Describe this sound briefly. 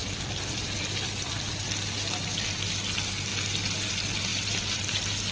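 Masala-coated fish steaks and a whole fish shallow-frying in oil on a tawa, sizzling steadily, with a steady low hum underneath.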